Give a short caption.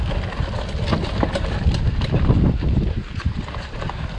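Wind buffeting the microphone while riding a mountain bike over a rough trail, a steady rumble scattered with small clicks and rattles.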